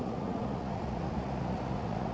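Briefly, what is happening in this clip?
Scania single-deck bus running steadily at speed, its engine and road noise heard from inside the passenger saloon.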